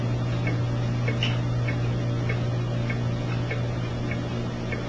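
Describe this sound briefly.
A steady low hum with faint, fast, regular ticking running through it.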